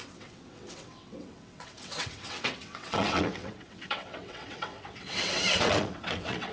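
Handling and fitting noises as a stainless-steel door handle is mounted on a shower cabin's glass door: scattered clicks and knocks, with a louder noisy rush about a second long around five and a half seconds in.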